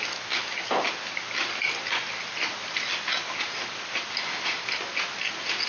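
Knife and fork clicking and scraping against a plate while cutting food, a string of faint, irregular clicks.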